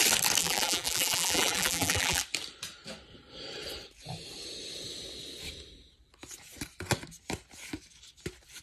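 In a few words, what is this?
card pack wrapper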